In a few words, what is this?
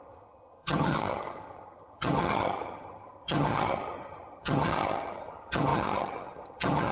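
handgun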